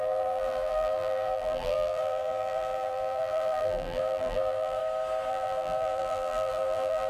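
Steam locomotive whistle on a vintage narrow-gauge Walt Disney World Railroad engine, blowing three long blasts that sound several notes at once. The last blast is the longest.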